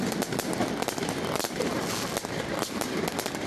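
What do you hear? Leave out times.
Many fireworks and firecrackers going off at once in a dense, continuous crackle of pops and bangs, with voices underneath.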